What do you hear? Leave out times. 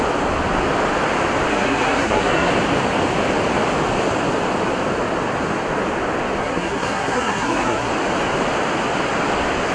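Ocean surf washing on a sandy beach.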